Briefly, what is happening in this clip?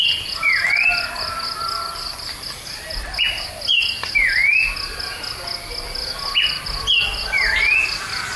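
Outdoor ambience of birds and insects.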